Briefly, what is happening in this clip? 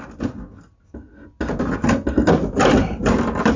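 Steel fish tape being pushed and worked through a wall-box opening into the cavity behind wood paneling, scraping and clicking against the paneling and foam insulation in irregular bursts.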